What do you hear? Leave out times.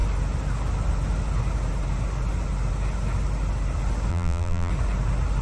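Fast-flowing stream rushing over rocks: a steady, even rush with a low rumble underneath.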